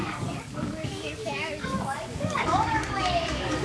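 Young children chattering and calling out, their high voices rising and falling, louder in the second half.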